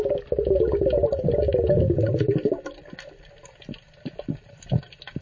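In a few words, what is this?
water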